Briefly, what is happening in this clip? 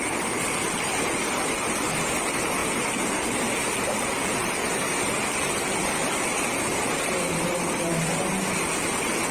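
Steady flow of river water, an even rushing hiss with a constant high-pitched buzz layered over it.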